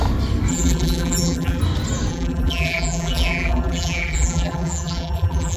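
Small birds chirping, a quick run of short calls that each slide downward in pitch, over a steady low background rumble. A single sharp click sounds just after the start.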